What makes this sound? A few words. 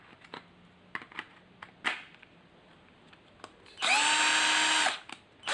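cordless drill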